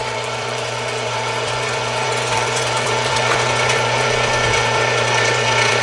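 Electric meat grinder running steadily while seasoned pork is pushed through it, a steady motor hum and whine growing slightly louder as the meat is fed in.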